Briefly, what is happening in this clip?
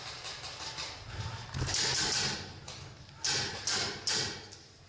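Paintball markers firing in rapid bursts, quick strings of sharp pops several times, with deep rumbling movement noise and muffled shouting in between.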